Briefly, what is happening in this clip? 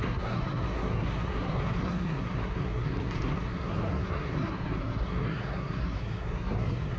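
Steady engine and road noise from a car driving through city streets.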